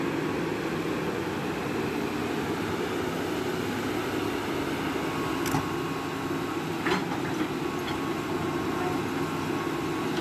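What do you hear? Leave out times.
Hitachi EX200 hydraulic excavator's diesel engine running steadily under working load while it digs and swings, with thin higher tones coming and going over the engine drone.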